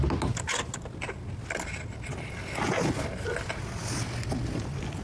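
Ignition coil and a spark plug socket on an extension being handled in gloved hands: scattered light clicks, rattles and rustles of plastic and metal as the coil is pulled and the socket goes into the spark plug tube, the loudest about two and a half seconds in.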